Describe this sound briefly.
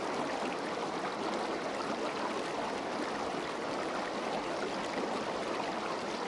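Mara River water rushing steadily past the rocks of its bank, an unbroken, even hiss.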